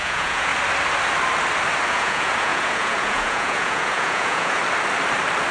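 Large concert-hall audience applauding steadily at the end of an orchestral performance.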